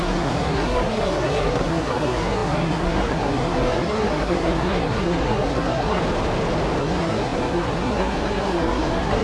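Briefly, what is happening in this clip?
Small waterfall pouring over a stone ledge, a loud, steady rush of falling water.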